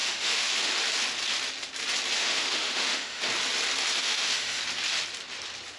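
Thin clear plastic bag crinkling and rustling as it is handled and packing cubes are pulled out of it.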